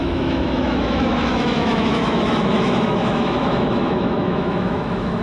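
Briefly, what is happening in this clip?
An airplane flying past.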